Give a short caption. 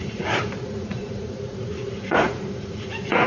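Chef's knife chopping zucchini and onion on a bamboo cutting board: irregular sharp knocks of the blade meeting the board.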